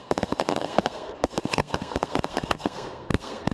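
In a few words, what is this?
fireworks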